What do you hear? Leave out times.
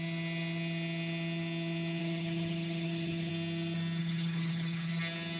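Makera Carvera Air desktop CNC milling mild steel plate: a steady spindle whine and hum as a 1/8-inch carbide flat end mill cuts in very shallow 0.05 mm passes. The pitch of the whine shifts slightly a few times.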